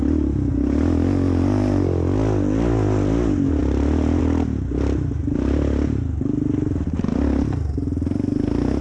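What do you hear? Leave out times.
Yamaha Raptor quad's single-cylinder four-stroke engine heard from on board at race pace, revving up and down with many short throttle-offs, while the quad clatters and scrapes over rough trail.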